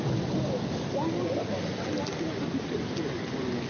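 Indistinct chatter of many people talking at once, with no single voice standing out, and a few faint clicks.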